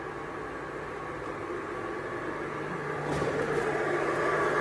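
Steady mechanical hum of an industrial paste mixer installation running, with its exhaust fan switched on; the hum grows louder about three seconds in.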